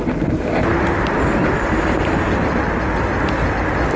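Steady rushing noise with a few faint clicks, and a brief louder rustle near the end.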